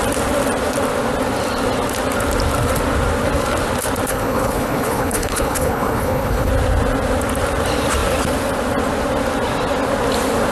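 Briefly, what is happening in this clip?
A mass of honeybees buzzing in a steady, continuous hum, with a few sharp clicks and knocks scattered through it.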